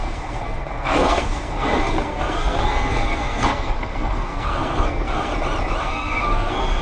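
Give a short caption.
Radio-controlled car driving over rough dry grass, heard from on board: its motor and drivetrain whine rising and falling in pitch with the throttle over a steady rush and rumble from the chassis. A few sharp knocks come from bumps along the way.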